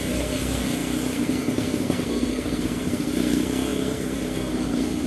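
A steady low engine drone, running without clear changes in pitch.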